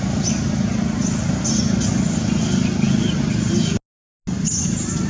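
Outdoor background ambience: a steady hum of distant traffic and voices, with scattered short high chirps. The sound drops out completely for about half a second, about four seconds in.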